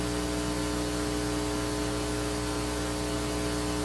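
Steady electrical hum: a stack of constant tones over a faint hiss in the audio signal.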